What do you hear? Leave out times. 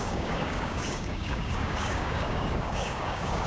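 Wind rumbling on the microphone over sea surf, a steady rushing noise with no clear rhythm.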